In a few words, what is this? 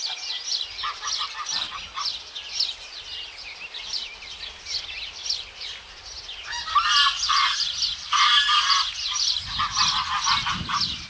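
goose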